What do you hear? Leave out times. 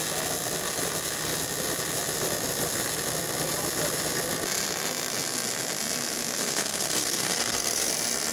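MIG welding arc from a Millermatic 211 welding roll-cage tubing: a continuous crackling hiss of the wire burning into the joint.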